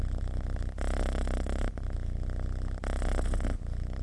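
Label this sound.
cat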